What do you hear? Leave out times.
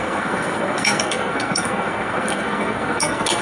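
Metal spoon clinking against ice cubes in a drinking glass: about six light, separate clinks, over a steady background hiss.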